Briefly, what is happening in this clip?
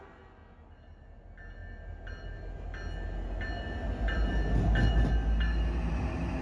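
CN diesel freight locomotive sounding its multi-note horn in a series of long and short blasts for the grade crossing, over a deep engine rumble. After the horn stops, the locomotive passes close, its engine and wheels on the rails growing louder.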